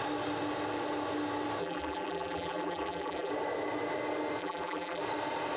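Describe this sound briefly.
Airliner jet engines running steadily at low power: an even rush with several steady whining tones.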